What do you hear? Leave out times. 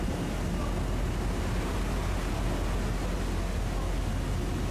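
Steady rush of wind and sea water heard from the deck of a moving ferry, with wind buffeting the microphone over a constant low drone from the ship.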